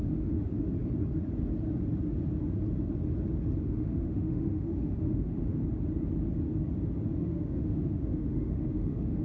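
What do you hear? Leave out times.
Steady cabin noise inside a Boeing 737-800 in flight: an even, deep rumble of engines and airflow.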